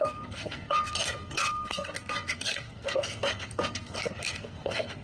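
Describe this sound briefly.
Wooden pestle pounding dried mackerel paste in a clay mortar while a metal spoon knocks and scrapes against the bowl.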